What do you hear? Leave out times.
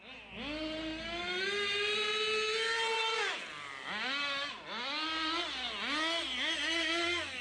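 Tamiya TGS radio-controlled car's small nitro engine revving up and easing off again and again as the car is driven about, its high-pitched note rising and falling.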